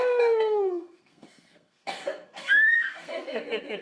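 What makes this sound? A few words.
human voice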